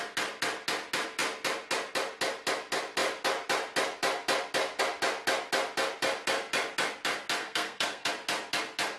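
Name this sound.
hammer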